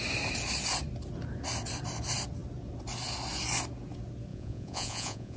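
Black Sharpie felt-tip marker drawing on paper: several faint, separate strokes.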